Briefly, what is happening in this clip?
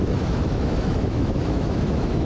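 Steady road noise from a car travelling at motorway speed: tyre roar and wind rush.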